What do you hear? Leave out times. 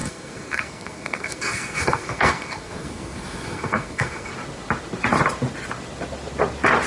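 Paper pages of a picture book being turned and handled: faint scattered rustles and soft clicks.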